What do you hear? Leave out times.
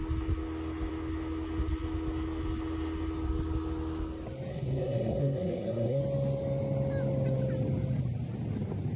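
A boat's outboard motor running steadily under way, with wind rush on the microphone.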